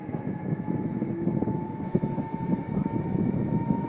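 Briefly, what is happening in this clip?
Electric train accelerating, heard from on board: a whine from the electric drive rises steadily in pitch.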